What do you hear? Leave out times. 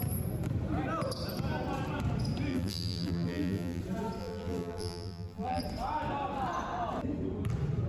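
A basketball bouncing on an indoor court floor with repeated sharp thuds during play, echoing in a large gym.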